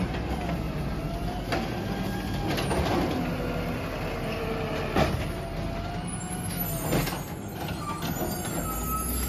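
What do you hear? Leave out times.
Peterbilt 320 automated side-loader garbage truck on compressed natural gas running at the curb while its hydraulic arm lifts, dumps and sets down trash carts: a whine that rises and falls as the arm works, over the steady engine.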